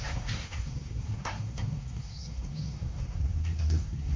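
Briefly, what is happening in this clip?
Outdoor garden ambience.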